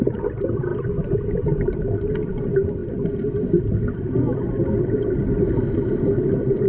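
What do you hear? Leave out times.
Scuba diving heard underwater.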